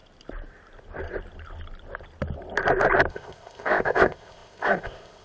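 Underwater water-movement sound through a camera housing: a series of swishing strokes about once a second, fainter at first and stronger from about halfway.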